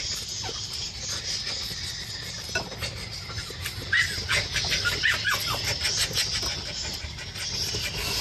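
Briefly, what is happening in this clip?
Spoons and chopsticks clicking against ceramic soup bowls as people eat noodle soup.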